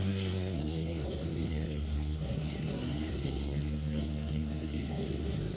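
A pack of grass-track racing motorcycles at race pace, their engines revving and falling in pitch as they go round the track.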